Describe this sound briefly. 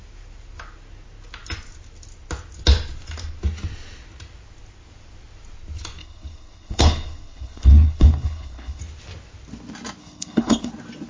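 Hands working on a bare motherboard: a heatsink being pressed onto the chipset and screws driven into the Slot 1 retention bracket with a hand screwdriver, giving scattered clicks, taps and knocks.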